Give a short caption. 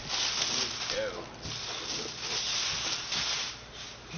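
Plastic bag crinkling and rustling as a rack-mount amplifier is slid out of its bag and foam packing, with a few soft knocks of foam and chassis against the bench.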